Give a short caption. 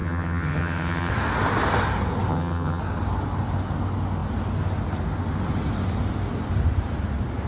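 Road traffic.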